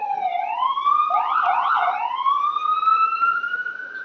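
Fire engine siren wailing. It glides down, breaks into a few quick up-and-down yelps about one and a half seconds in, then rises slowly again.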